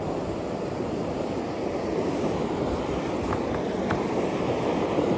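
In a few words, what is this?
river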